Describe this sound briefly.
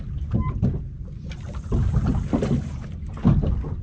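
Water lapping and slapping against the hull of a small open boat drifting on the sea, with wind rumbling on the microphone.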